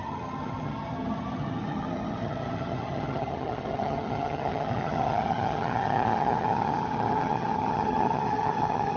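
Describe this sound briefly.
Kawasaki C151 metro train's traction motors whining, several tones climbing steadily in pitch as the train accelerates. Beneath them is the rumble of the wheels on the rails, which grows gradually louder.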